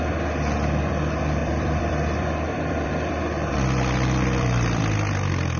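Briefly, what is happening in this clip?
Mahindra Arjun tractor's diesel engine working while stuck in paddy-field mud.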